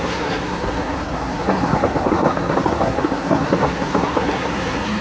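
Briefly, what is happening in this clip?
Aerial fireworks display.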